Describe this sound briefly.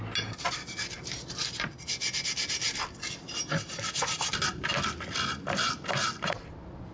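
A stiff brush scrubbing paint remover over the rusty cast-iron body of a Darex No 8 cabinet scraper plane, in quick scratchy back-and-forth strokes. The scrubbing stops.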